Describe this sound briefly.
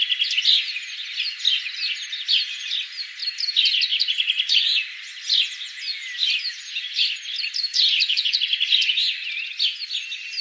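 Many small birds chirping and twittering together in a dense, continuous chorus of quick, high-pitched notes.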